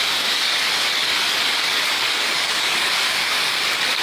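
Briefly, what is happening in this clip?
Heavy rain falling steadily, an even hiss.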